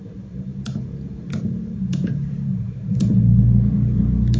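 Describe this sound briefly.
Keys of a SwissMicros DM42 calculator clicking as a word is typed on it.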